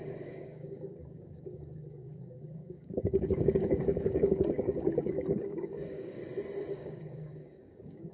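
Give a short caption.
A scuba diver breathing through a regulator underwater.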